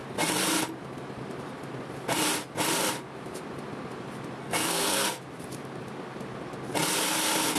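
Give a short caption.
Industrial sewing machine run in six short stop-start bursts.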